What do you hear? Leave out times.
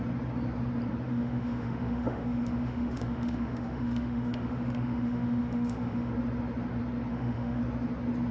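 A steady low electrical hum in a quiet room.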